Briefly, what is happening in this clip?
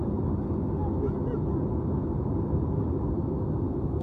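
Steady cabin drone of an Airbus A320-family airliner in cruise, its jet engines and rushing airflow heard from inside the cabin at a window seat.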